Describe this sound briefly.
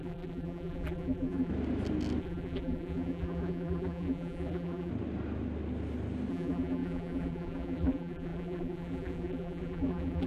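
Vertical wind tunnel's fans running, a loud, steady rush of air through the flight chamber.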